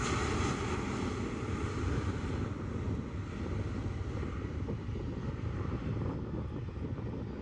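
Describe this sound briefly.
Twin jet engines of an Airbus A320-family airliner running at high power as it rolls along the runway, a loud steady jet noise with a rushing hiss.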